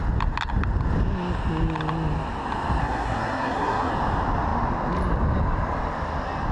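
Street noise heard from a moving bicycle: wind rushing over the microphone and passing car traffic, with a few sharp clicks about half a second to half a second in.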